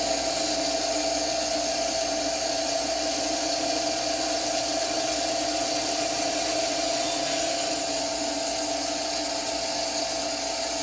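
Bandsaw running with a steady, even hum while a small hardwood pen blank is trimmed.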